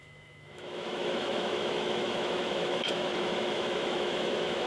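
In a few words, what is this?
electric motor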